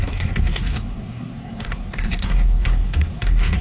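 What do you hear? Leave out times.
Typing on a computer keyboard: irregular keystrokes in short runs with brief pauses between them.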